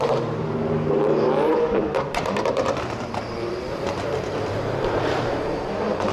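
Cars accelerating past, their engines revving with the pitch rising and falling. There are two clusters of sharp crackles, one about two seconds in and one near the end.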